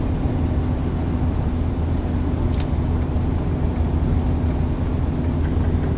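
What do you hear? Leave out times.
Steady low rumble of a car's engine and tyres heard from inside the cabin at highway speed.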